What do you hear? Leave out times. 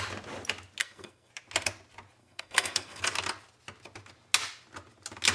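Plastic bottom cover of an MSI GP73 Leopard laptop being pried off.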